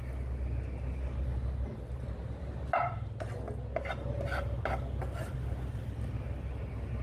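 Wooden spatula scraping cooked onion-tomato mixture out of a frying pan into a steel mixer-grinder jar, with a run of sharp knocks of the spatula starting about two and a half seconds in, the first the loudest. A steady low hum runs underneath.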